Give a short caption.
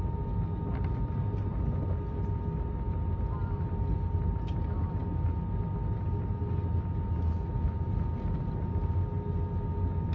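Jet airliner's engines and rolling noise heard from inside the cabin as it moves along the runway: a steady, heavy low rumble with a constant whine above it.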